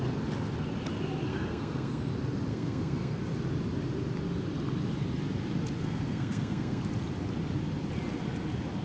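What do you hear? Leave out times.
Steady low outdoor background rumble, with a few faint short high chirps now and then.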